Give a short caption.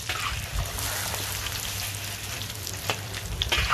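Batter-coated chicken pieces deep-frying in very hot oil in a black iron wok, a steady sizzle, while a perforated metal skimmer stirs them. The skimmer scrapes and knocks against the wok a few times.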